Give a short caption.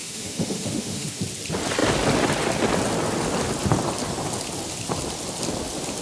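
Thunderstorm: rumbles of thunder.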